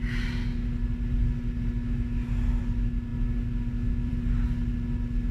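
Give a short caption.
A woman breathing hard through a steady low hum.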